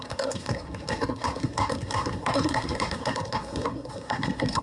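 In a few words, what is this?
ice in cup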